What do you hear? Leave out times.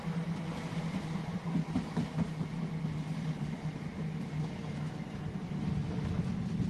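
Freight train of bogie hopper wagons rolling past at speed.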